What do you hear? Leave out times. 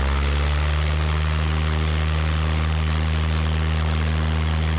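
A 180 hp Cessna 172's four-cylinder Lycoming engine and propeller running up to full takeoff power.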